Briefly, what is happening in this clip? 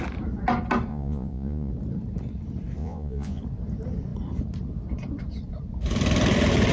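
Wood fire in a steel fire pit crackling.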